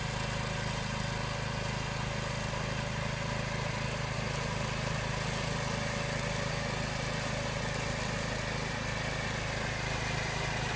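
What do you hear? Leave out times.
DAKR two-wheel tractor with a front-mounted mower running steadily while cutting tall dry grass, growing louder as it approaches.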